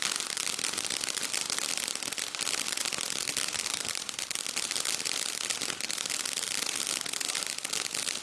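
A ground firework spraying sparks with a dense, continuous crackle of tiny pops over a hiss. It keeps going without a break.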